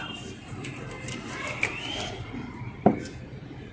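A bird chirping faintly in the background, with short rising calls, and a single sharp knock about three seconds in.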